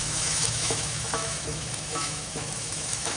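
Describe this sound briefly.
Chopped onions, ginger and garlic sizzling in hot oil in a frying pan as ground spices are stirred in, the stirring utensil scraping and clicking against the pan now and then.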